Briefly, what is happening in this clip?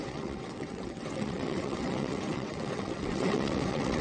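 Rain pattering on a car's windshield, heard from inside the car, over the low, steady rumble of the engine idling. The noise swells and eases by turns.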